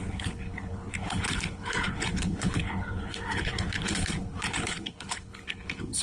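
Computer keyboard typing: quick, irregular keystrokes with short pauses between runs.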